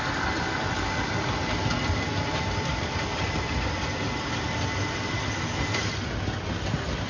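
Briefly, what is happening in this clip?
Märklin HO model trains running on the layout: a steady mechanical running noise of small motors and wheels on track.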